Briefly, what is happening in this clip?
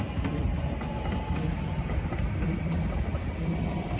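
DART electric light rail train rolling past on the tracks and pulling away: a steady rumble of wheels on the rails, with faint high squealing tones over it.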